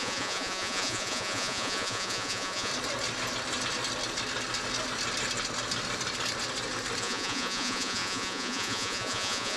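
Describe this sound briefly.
Belt-driven meat grinder running steadily under power, grinding raw pork; a constant motor hum with a light rattle.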